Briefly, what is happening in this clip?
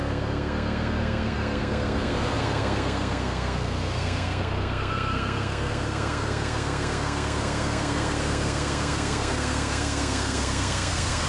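Can-Am 1000 ATV engine running steadily under way, over a continuous rush of wind and ground noise.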